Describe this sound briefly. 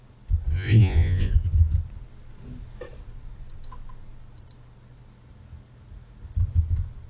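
Sparse computer keyboard key clicks as code is typed, over a low steady hum.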